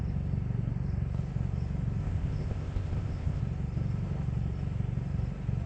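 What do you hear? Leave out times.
Vehicle engine idling steadily.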